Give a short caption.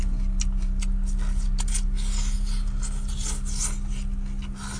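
Close mouth sounds of eating braised octopus: many wet smacks, sucks and clicks as tentacles are chewed and slurped. Underneath runs a loud steady low hum.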